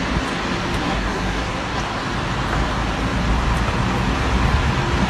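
Storm wind rushing steadily through garden trees, with a low rumble of wind buffeting the phone's microphone.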